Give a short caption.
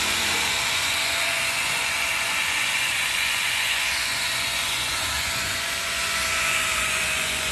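Corded angle grinder running steadily with its disc worked against a wooden frame, a constant motor whine over the rasp of the wood.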